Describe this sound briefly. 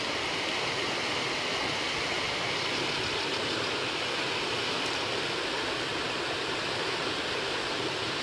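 Steady rushing of flowing water.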